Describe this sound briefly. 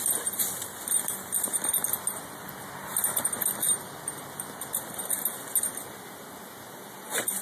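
A dog digging into loose dirt with its front paws at a mole hole: faint scratching, with its collar tags jingling in irregular bursts.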